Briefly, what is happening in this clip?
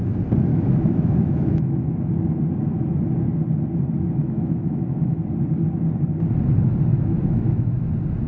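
Steady low rumble of an Airbus A330's engines and airflow heard inside the passenger cabin during the descent on approach. The higher hiss drops away and comes back abruptly a few times.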